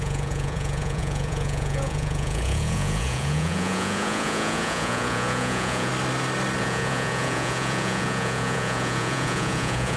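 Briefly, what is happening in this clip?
1971 International Scout 800B engine running at the tailpipe.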